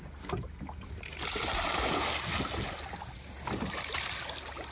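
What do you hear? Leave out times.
A person slipping off the side of a small boat into the sea.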